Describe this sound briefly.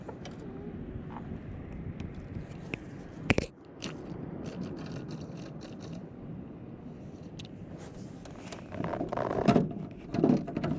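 Rustling and scraping of a fleece sleeve and hands close to the microphone over a steady low rushing.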